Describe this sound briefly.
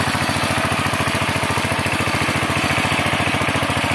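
Two-wheel power tiller's single-cylinder diesel engine running steadily under load while tilling a flooded paddy field. Its sound changes abruptly a few times.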